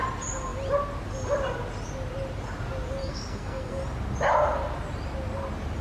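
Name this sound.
dog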